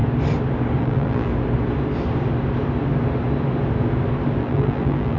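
Steady hum and rushing noise of commercial kitchen machinery, such as fans or refrigeration, running without change, with a few faint knocks.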